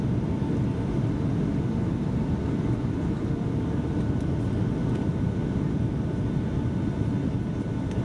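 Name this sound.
airliner cabin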